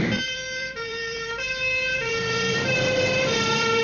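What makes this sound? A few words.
siren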